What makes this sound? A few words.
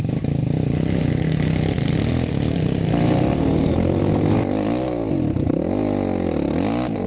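dirt bike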